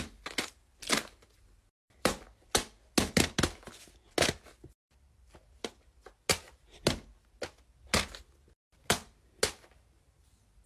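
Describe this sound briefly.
Fidget toys being pressed and popped: a long series of sharp pops and clicks in quick runs, with short breaks between them.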